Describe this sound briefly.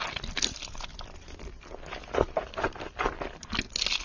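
Close-miked eating sounds of a person slurping and chewing sauced noodles, with wet mouth smacks and clicks.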